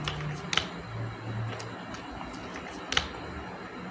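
Computer keyboard keys and mouse buttons clicking: a handful of separate sharp clicks, the loudest about three seconds in.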